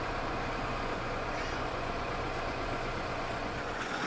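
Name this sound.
bus engine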